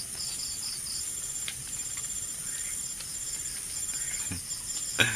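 Night insects chirping: steady runs of short high chirps, about four a second, over a constant high-pitched whine. A brief low voice-like sound near the end.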